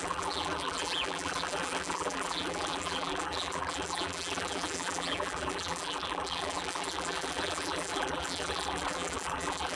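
Miniature DIY concrete mixer running: its small electric motor turns the can drum through a plastic gear, a steady whirring rattle.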